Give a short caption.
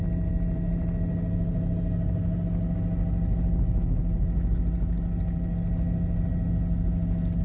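Helicopter in flight heard from inside the cabin: a loud, steady engine and rotor drone with constant whining tones above it, unchanging throughout.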